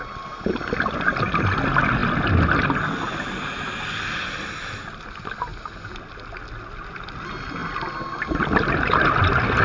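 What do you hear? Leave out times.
Scuba regulator heard underwater.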